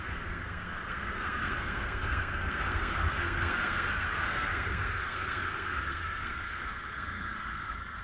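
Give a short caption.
Wind rushing over a motorcycle-mounted action camera at riding speed, over the running engines of the motorcycles and scooters. The engine note rises a few times as the bikes accelerate through the corners.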